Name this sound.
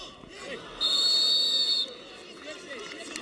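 whistle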